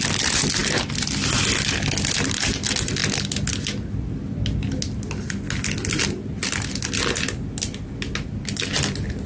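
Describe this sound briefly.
Thin clear plastic sleeves crinkling and rustling as makeup brushes are slid out of them, in irregular bursts.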